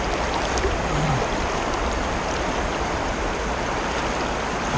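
Fast-flowing river rushing steadily, an even wash of water noise.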